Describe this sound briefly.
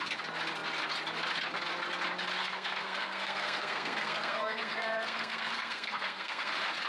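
Rally car engine running hard on a gravel stage, heard from inside the cabin, its pitch stepping up and down with gear changes. A constant hiss of tyres on gravel runs underneath, with many sharp clicks of stones hitting the underbody.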